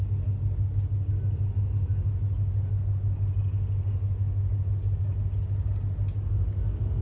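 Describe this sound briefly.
A steady low engine rumble with a fast, even pulse.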